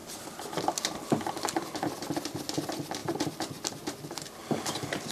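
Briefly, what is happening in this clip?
Small, irregular clicks, ticks and scrapes of a screwdriver working screws out of a MiniDisc deck's plastic-and-metal loading mechanism, with the parts handled and shifted in the hand.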